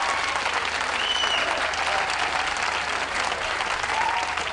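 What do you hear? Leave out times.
Crowd of spectators applauding.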